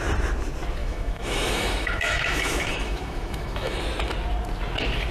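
Plastic bottle and its cap being handled and closed: soft rustling with a few sharp clicks, the clearest about two seconds in and another near the end.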